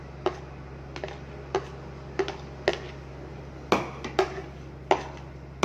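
Metal spoon tapping and scraping against plastic plates while rice is spooned from one plate onto another: a string of about a dozen sharp, irregular clicks.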